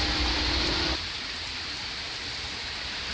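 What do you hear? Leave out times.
Inside a moving vehicle on a wet street.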